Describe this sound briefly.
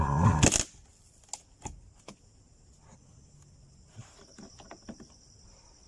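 Dogs barking and growling at a cat in a fight, in repeated loud bursts, with a cat's snarling mixed in.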